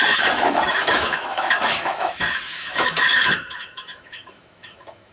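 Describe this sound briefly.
Plastic ball-track tower cat toy rattling and clattering as a kitten bats its balls around the tracks.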